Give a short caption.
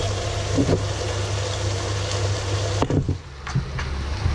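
Escabeche sauce with onion and pepper strips simmering in a frying pan: a soft, steady bubbling hiss over a constant low hum, with a few faint ticks.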